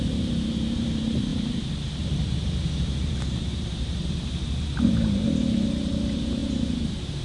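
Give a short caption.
American alligator growling.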